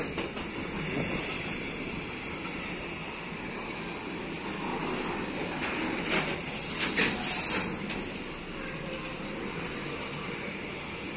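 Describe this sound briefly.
Container freight train's flat wagons rolling past on the rails: a steady rumble of wheels on track.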